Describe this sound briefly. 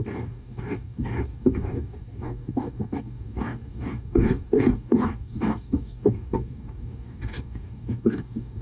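A clamp being slowly unscrewed from a glued crack in a mandolin top.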